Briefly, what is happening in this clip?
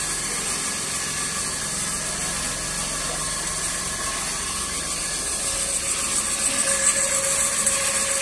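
Homemade rotary drum sieve (trommel) running, its steel-mesh drum turned by an electric motor through a V-belt and large pulley.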